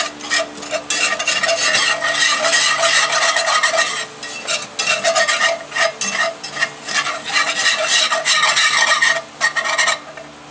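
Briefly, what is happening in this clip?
Wire whisk scraping rapidly and loudly round the bottom of a cast-iron skillet, beating flour into beef drippings for a roux.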